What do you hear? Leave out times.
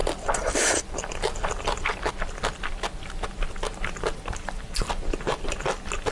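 Close-miked eating sounds from a mouthful of spicy pork-bone soup.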